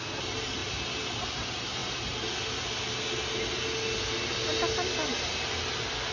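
Steady hiss of high-pressure washer spray in a wash bay, with a low hum underneath, swelling slightly about four and a half seconds in.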